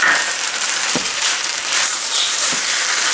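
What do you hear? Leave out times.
Chicken and vegetables sizzling in a frying pan as they are stirred with a wooden spatula, with a few knocks and scrapes of the spatula against the pan.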